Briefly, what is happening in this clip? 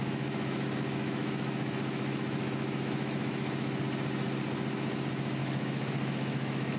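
A large engine running steadily in an engine room: a loud, constant drone of low tones over a steady mechanical noise.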